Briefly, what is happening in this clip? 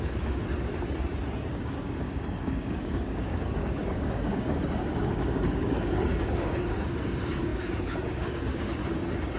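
Cars of a Norfolk Southern mixed freight train rolling past at close range: a steady noise of steel wheels on the rails as hoppers, boxcars and tank cars go by.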